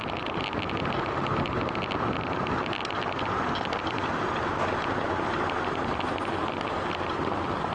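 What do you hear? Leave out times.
Wind noise on a bike-mounted camera's microphone while cycling in a bike lane, mixed with the steady noise of tyres and nearby car traffic. Frequent sharp clicks and rattles run through it.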